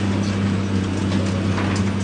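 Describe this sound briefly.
High-reach demolition excavator's diesel engine running steadily while its jaws crunch into concrete and debris breaks away, with irregular cracking and crumbling throughout.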